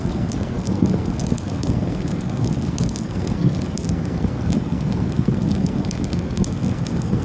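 Open wood campfire burning, with frequent small irregular crackles and pops over a low steady rumble.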